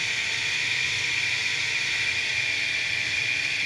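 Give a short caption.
Snowmobile engine running at trail speed, heard from aboard the sled, its pitch rising and falling gently with the throttle over a steady high hiss.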